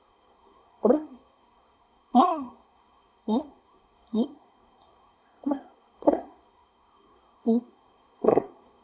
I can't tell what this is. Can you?
Small sounds that pidgeons do. Used for a personal work, mainly to complement some small actions of birds.